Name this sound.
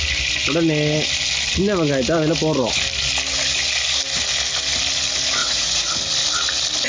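frying oil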